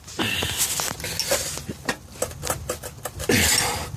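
Wrench tightening the drive shaft's flange nuts at the rear differential: a run of irregular metal clicks and taps.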